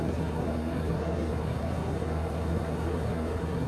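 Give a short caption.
Caterpillar 120K motor grader's diesel engine idling steadily, heard from the cab.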